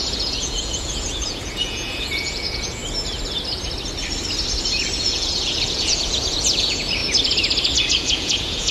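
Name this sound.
bird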